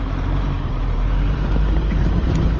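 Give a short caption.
Mitsubishi L200's 2.5 DI-D diesel engine running hard close by while the pickup is winched up a steep, muddy slope.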